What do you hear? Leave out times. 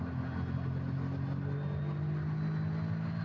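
Turbocharged VW Golf 3 VR6 engine, heard from inside the cabin, pulling hard at about 2.4 bar of boost with its pitch climbing steadily as revs rise toward the redline.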